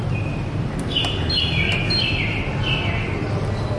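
A bird calling: a quick run of about five whistled notes, each sliding downward. Over it come a click and two short high beeps from the analyzer keypad as an arrow key is pressed, above a steady low room hum.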